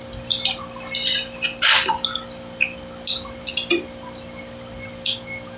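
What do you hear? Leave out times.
A person eating noodle soup close to the microphone.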